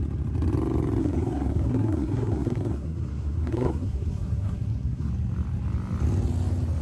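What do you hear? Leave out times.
Several Can-Am ATV engines running close by, with a steady low rumble, a few short revs and occasional clatter.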